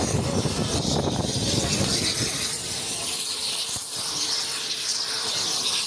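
Steady loud hiss and rumble of Mi-17 helicopter turbines running on the ground.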